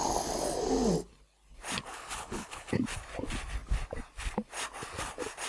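A drawn-out pitched sound sliding downward for about two seconds, then shuffling footsteps in flip-flop slippers: a quick, irregular run of soft taps.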